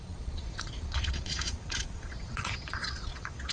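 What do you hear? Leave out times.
A cat crunching dry kibble: faint, crisp crunches coming in quick runs with short pauses between them.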